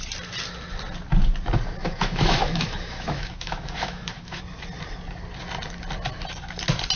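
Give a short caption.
Foil trading-card pack wrappers being torn open and crinkled by hand, in irregular bursts of tearing and rustling.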